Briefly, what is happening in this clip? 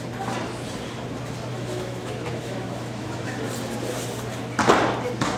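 Hall ambience: a low murmur of voices over a steady low electrical hum, broken by a few sharp snaps or thuds.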